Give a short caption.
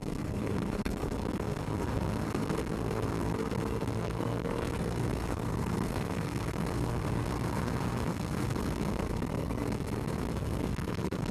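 Suzuki SV650's V-twin engine running at highway speed under heavy wind rush on the microphone.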